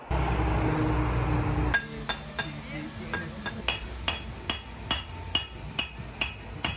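A hammer striking paving stones as they are set, a steady run of sharp ringing blows about two and a half a second. Before it, a loud low rumble lasts about a second and a half.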